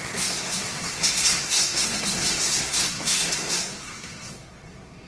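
Dot-matrix printer printing on continuous fanfold forms: the print head rasps across in rapid passes, line after line, and stops about four and a half seconds in.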